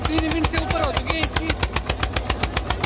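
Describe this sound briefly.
Eicher 241 tractor's single-cylinder air-cooled diesel engine working under load, pulling a disc harrow through loose soil.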